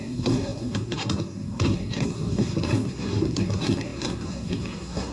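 Irregular clicks, taps and scrapes of a screwdriver and wires being worked at the terminals of a ceiling smoke detector base, with close handling noise; two sharper clicks stand out, about two-thirds of a second and one and a half seconds in.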